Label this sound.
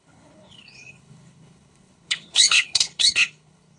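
drongo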